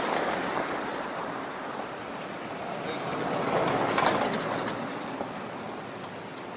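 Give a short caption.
Road traffic passing: two vehicles go by, each a swell of tyre and engine noise that rises and falls.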